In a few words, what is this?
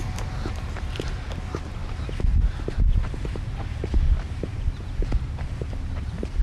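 footsteps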